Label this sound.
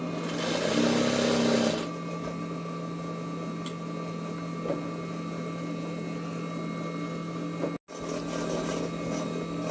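sewing machine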